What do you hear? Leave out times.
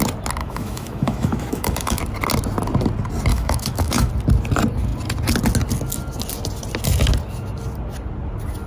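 Clicking and scraping as a plastic RV plumbing vent cap is worked loose and pried off the rubber roof by hand.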